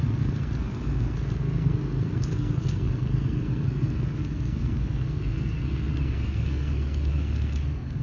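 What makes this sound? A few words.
engine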